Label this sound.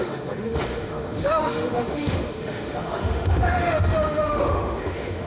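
judo mat thuds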